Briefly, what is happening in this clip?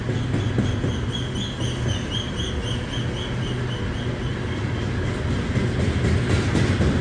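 Aluminum coal cars of a BNSF freight train rolling past: a steady low rumble of steel wheels on rail with clicks as wheels cross rail joints.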